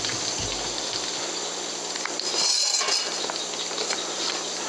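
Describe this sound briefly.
Steady night chorus of crickets and other insects, a high, even trilling.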